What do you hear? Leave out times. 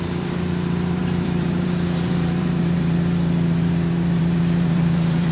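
Cummins ISX15 diesel engine of a Kenworth T800 truck carrying 34 tonnes, running steadily under load.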